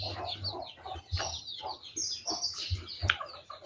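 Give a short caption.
Small birds chirping in quick falling notes again and again, with chickens calling around them.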